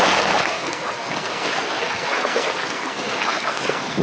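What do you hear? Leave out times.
Surf washing on the shore, with wind on the microphone.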